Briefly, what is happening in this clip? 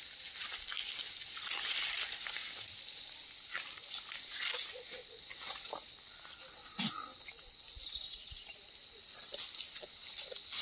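Insects chirring steadily in a high, even pitch, with goats browsing in the shrubs close by.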